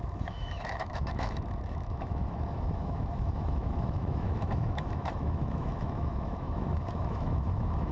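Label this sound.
wind noise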